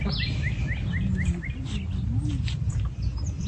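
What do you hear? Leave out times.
Small birds chirping in quick repeated series of short notes, over a low steady rumble.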